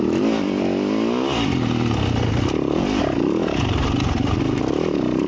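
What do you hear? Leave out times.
2022 Yamaha YZ450F's 450 cc single-cylinder four-stroke engine being ridden off-road, its pitch rising and falling constantly with the throttle, with occasional clatter.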